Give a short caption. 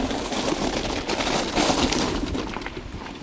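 E-mountain bike riding over a rough trail: steady tyre rumble with many quick rattles and knocks from the bike.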